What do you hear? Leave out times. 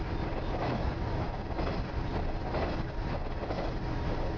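KiHa 110 series diesel railcar under way: a steady, loud mix of engine hum and wheel-on-rail rolling noise, with wheels clicking over the rail joints.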